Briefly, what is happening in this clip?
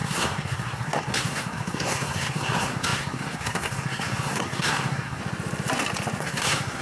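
Small engine of a motorised mini dumper (power barrow) running steadily at idle.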